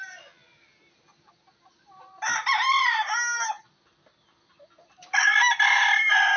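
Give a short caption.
Gamecock roosters calling.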